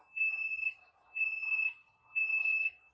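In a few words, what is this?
washing machine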